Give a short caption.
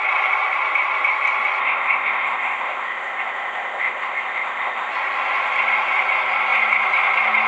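Model diesel locomotive with an onboard sound decoder pulling a train away: a steady diesel engine sound with the running noise of the model, growing a little louder as the train gets moving.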